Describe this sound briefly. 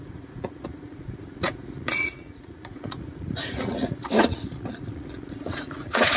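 Metal parts of used grass-cutter engines clinking and knocking now and then as they are handled, over a steady low hum.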